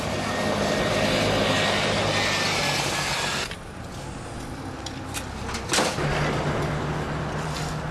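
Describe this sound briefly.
A truck engine idling with steady low humming tones, mixed with indistinct voices; the sound changes abruptly at several cuts.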